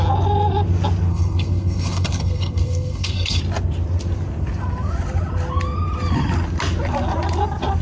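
Hens clucking and calling now and then, one longer rising-and-falling call near the end, over a steady low hum. A few sharp clicks, the loudest about six and a half seconds in.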